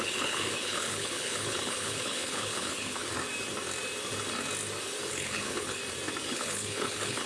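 Electric hand mixer running steadily at an even speed, its beaters working thick butter icing with Milo powder in a glass bowl, with a faint steady whine from the motor.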